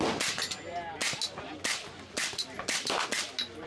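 Suppressed Zenith roller-delayed 5.56 rifle firing semi-automatically: about a dozen sharp shots in quick, uneven succession, each with a short echo.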